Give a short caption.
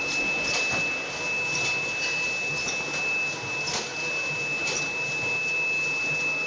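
Automatic egg-tray case packer running: a steady clatter of conveyor and machinery with repeated clicks and knocks as the gripper head moves trays of eggs into a box, over a steady high-pitched whine.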